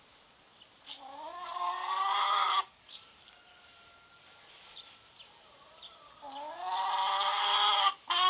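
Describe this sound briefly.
Domestic hen singing.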